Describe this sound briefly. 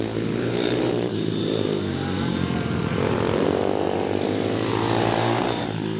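Pit bike (mini motorcycle) engines revving hard, the pitch rising and falling again and again as the bikes accelerate, back off and pass by.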